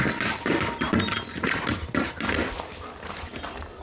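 Dog barking loudly in a quick string of barks over the first two and a half seconds, then easing off.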